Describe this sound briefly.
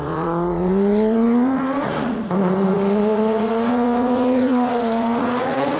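Race car engine at full throttle, accelerating hard through the gears.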